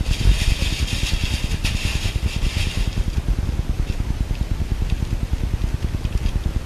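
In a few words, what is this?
paper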